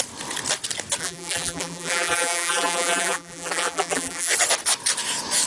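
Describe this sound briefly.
Roll of plastic food cling film unwinding and stretching around a leg, crackling and rasping in short pulls.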